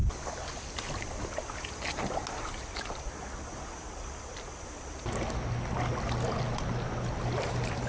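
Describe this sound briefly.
Shallow stream water flowing and trickling over a gravel bed, faint, with scattered small clicks.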